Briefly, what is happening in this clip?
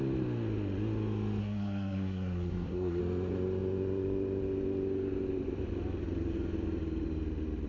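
Kawasaki Z900's inline-four engine while riding.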